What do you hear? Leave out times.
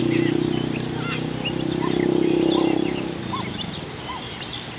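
A guineafowl flock calling with many short, scattered chirps.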